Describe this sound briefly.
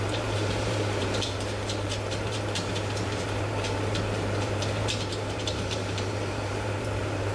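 Metal chair frame and fabric-covered backrest being handled and fitted together during assembly: scattered taps, rattles and rubs of the metal parts over a steady low hum.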